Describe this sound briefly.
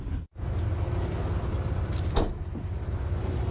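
Heavy truck engine idling steadily.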